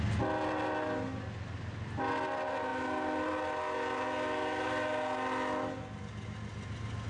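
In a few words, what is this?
freight train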